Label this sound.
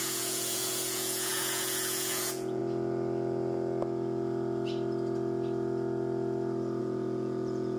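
spray gun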